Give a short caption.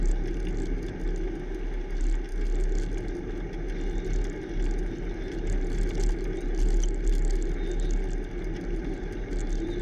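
Steady wind and road rumble on a camera mounted on a moving bicycle, with the tyres running over a rough asphalt shoulder.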